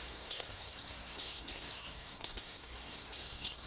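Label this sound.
hummingbird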